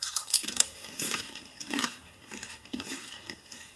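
People biting into and chewing crunchy corn tortilla chips: a run of short, irregular crunches.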